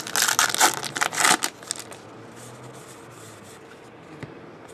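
A wrapper on a pack of trading cards is torn open by hand, a crackling, crinkling tear lasting under two seconds near the start. Only faint room noise follows.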